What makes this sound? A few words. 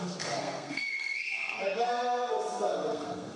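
speech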